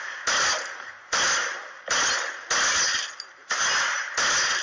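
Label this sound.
gunshots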